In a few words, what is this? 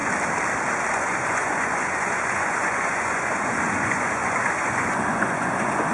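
rain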